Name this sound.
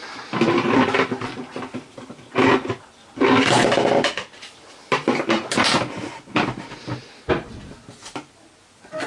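toy tea set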